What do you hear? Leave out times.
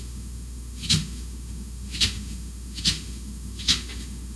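Kitchen knife slicing a banana on a wooden cutting board.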